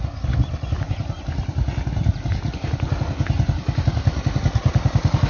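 Small single-cylinder motorcycle engine idling with an even, rapid putter of low thumps that grows steadier and louder toward the end.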